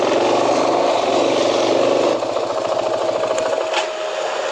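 KTM 500 single-cylinder dual-sport motorcycle engine running as the bike rolls slowly. About two seconds in it eases off to a lower, quieter note as the bike slows to a stop.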